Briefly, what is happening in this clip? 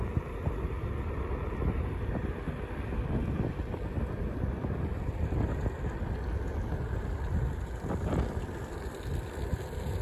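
Wind buffeting a moving microphone: a steady low rumble that rises and falls, with no distinct events.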